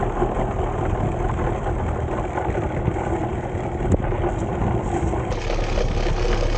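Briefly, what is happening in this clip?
Prototype electric rail cart rolling along old steel rails: a steady rumble and rattle from its wheels on the track, with scattered knocks.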